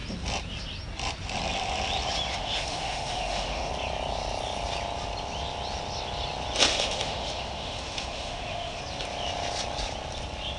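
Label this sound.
sprayer pump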